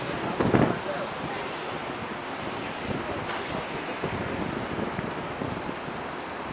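Wind rushing across the camcorder's microphone as a steady noise, with one brief louder thump about half a second in.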